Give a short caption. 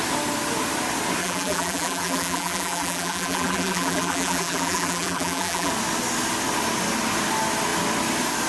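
Hundegger K2 CNC timber-joinery machine running while it saws a log, a steady, even mechanical noise.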